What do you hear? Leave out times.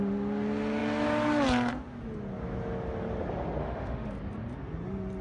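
Lotus Exige Sport 380's 3.5-litre supercharged V6 driven hard.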